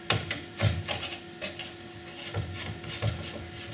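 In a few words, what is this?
computer parts handling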